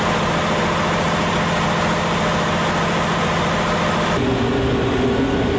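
Heavy construction machinery running steadily, a low engine drone with a few held tones. About four seconds in it changes abruptly to a different steady engine sound.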